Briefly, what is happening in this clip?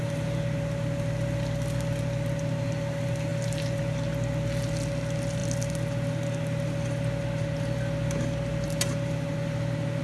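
Oil sizzling and crackling steadily around bread frying in a skillet, over a steady low hum.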